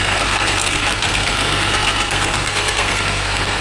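Chicken, sliced potatoes and tomatoes frying in oil in a large aluminium pot, sizzling steadily with many quick crackling pops.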